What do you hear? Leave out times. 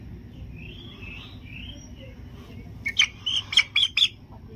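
Chickens calling.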